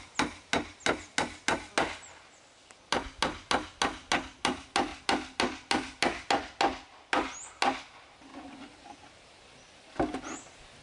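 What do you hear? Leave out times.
Hammer driving nails into wooden boards.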